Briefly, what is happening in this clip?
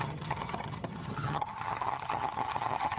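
Wood splitting along its grain as a froe is twisted and levered through a log in a riving brake to rive off a clapboard.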